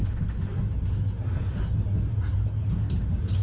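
Cabin noise inside a Vityaz-M (71-931M) low-floor tram during the ride: a steady low rumble and hum from the running gear and traction equipment.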